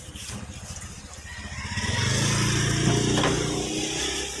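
A cloth being rubbed back and forth over the sheet-metal underside of a car hood, wiping off grime with degreaser. The rubbing gets louder about halfway through, then eases off near the end.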